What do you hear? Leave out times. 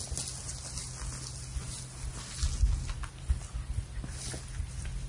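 Mostly faint.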